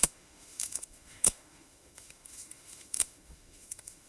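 Cast net being handled by hand: mesh rustling, with three sharp clicks spread over the few seconds and a couple of fainter ones between.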